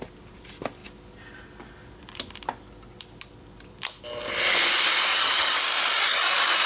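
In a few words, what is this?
belt sander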